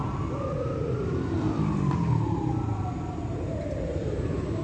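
A wailing siren, its pitch sweeping slowly up and down, over a low steady street rumble.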